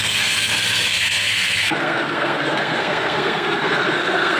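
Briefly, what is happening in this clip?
Water rushing hard out of the drain of a jetmatic pump's pressure tank, with a rattling, sputtering texture.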